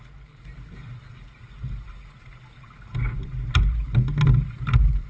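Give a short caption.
Wind buffeting the microphone and water rushing past the hull of a J/24 keelboat sailing upwind: a low rumble that swells and fades irregularly, with a few sharp knocks.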